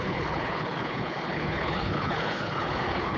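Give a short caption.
Caterpillar 3406 inline-six diesel engine of a Ford LT9000 semi truck running steadily.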